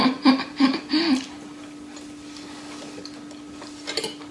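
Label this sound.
laughter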